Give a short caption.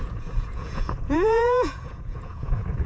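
Steady low rumble of a trolling boat's engine, with wind on the microphone.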